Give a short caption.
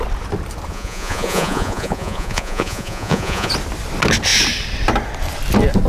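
Knocks and clatters from a small jon boat and its paddle as it comes up against the bank, over wind rumbling on the microphone.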